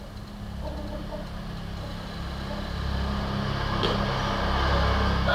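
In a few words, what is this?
rooster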